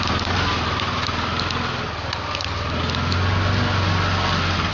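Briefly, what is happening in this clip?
An engine running steadily, with its pitch shifting a few times and a few sharp clicks over it.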